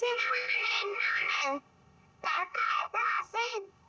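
A child singing: one long held note, then after a short pause several short sung syllables on a high, fairly steady pitch.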